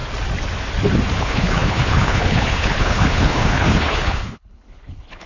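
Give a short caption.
Wind gusting across the camera microphone: an uneven rushing rumble that rises and falls.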